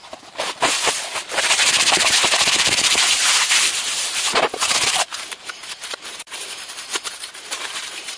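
Blue paper towel rubbed briskly back and forth over a plastic cutting mat, wiping up a spill. It is a fast, steady scrubbing for a few seconds, then drops about halfway through to slower, quieter wipes.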